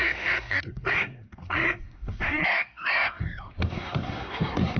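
A duck call blown close by, giving a run of loud mallard-style quacks, about five a second at first, then slowing and stopping about three seconds in. After that come a few sharp clicks and knocks.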